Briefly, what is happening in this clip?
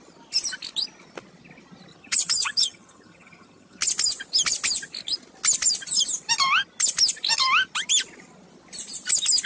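Indian ringneck parakeets calling.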